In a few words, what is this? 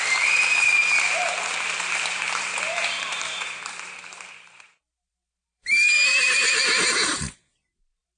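crowd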